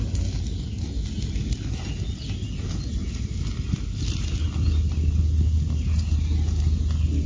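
Chakuli batter of rice and lentil sizzling steadily on a hot iron tawa, with faint crackles. A low hum joins about halfway through.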